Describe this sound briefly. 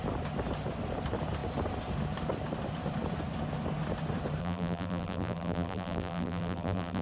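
Central Oregon & Pacific freight train running at speed.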